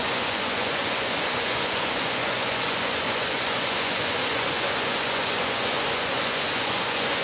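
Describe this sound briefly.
The Yukankoski (White Bridges) waterfall, a tall cascade pouring over stepped rock ledges, with a steady, unbroken rush of falling water.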